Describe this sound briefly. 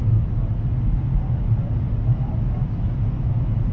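Cabin noise of a Boeing 777-300ER in flight: a steady low rumble of engines and airflow.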